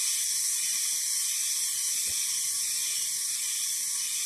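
Steady high-pitched hiss of outdoor ambience, with one faint low knock about two seconds in.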